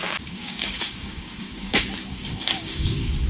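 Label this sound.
hoe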